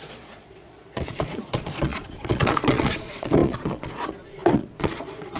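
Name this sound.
plastic wrap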